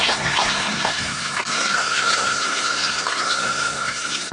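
Shower spray running steadily onto a tiled floor, an even hiss of falling water. A faint steady high tone joins about two seconds in.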